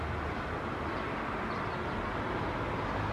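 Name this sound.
outdoor ambience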